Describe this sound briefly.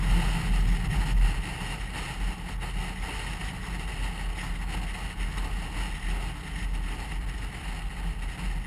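Road and engine noise of a car driving along a country road: a steady low rumble with tyre and wind hiss.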